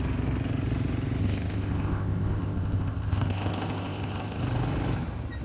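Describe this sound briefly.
Quad bike (ATV) engine running on a dirt track, revving up and easing off so that its pitch rises and falls several times.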